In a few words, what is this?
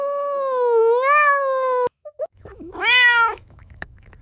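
animals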